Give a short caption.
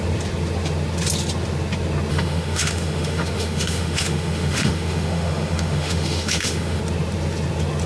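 A steady low hum with irregular sharp clicks and crackles scattered through it, some in quick clusters.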